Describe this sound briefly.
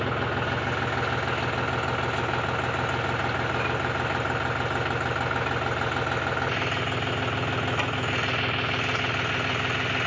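John Deere tractor's diesel engine running steadily.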